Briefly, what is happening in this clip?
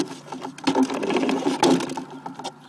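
Model airplane's motor and propeller run up in two loud bursts while taxiing, the prop blast buffeting the phone microphone in the cockpit into crackling noise.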